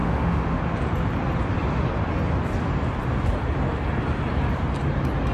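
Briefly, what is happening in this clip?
Steady low vehicle rumble and outdoor street noise.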